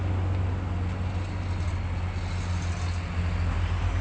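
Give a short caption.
Heavy diesel truck engine running loudly close by, with a steady low hum whose pitch drifts slowly down.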